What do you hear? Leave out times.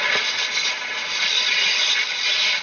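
Gas brazing torch flame hissing steadily as it heats a leak on a copper pool-heater heat exchanger coil, while a silver-bearing copper-phosphorus rod is flowed onto the joint.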